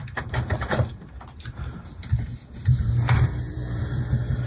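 Small clicks and taps of a model locomotive chassis being handled. Then, from about three seconds in, with a sharp click, a steady electric hum from the HO-scale Life-Like Proto ALCO FM2's small motor under power, sounding a little bit seized.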